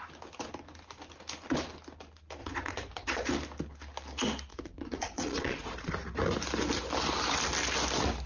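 Packaging crinkling and rustling as a makeup brush set in its carrying case is unpacked by hand, with scattered sharp clicks from handling; the crinkling gets denser near the end.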